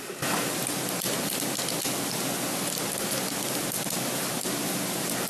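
Plastic Lego Technic parts clicking and tapping as they are handled and pressed together: a scatter of short, quiet clicks, the sharpest about a second in.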